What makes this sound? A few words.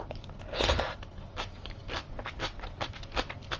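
chewing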